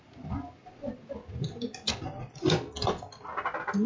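A few faint, scattered clicks and taps, then a quick run of small ticks near the end, from a laptop motherboard being handled and shifted on the bench under a microscope.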